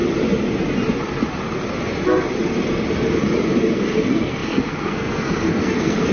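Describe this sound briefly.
State Railway of Thailand THN-class diesel railcar train rolling slowly past along the platform.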